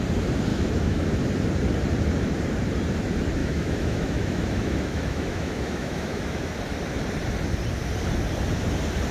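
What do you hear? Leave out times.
Ocean surf washing onto a beach, a steady wash of waves with wind rumbling on the microphone.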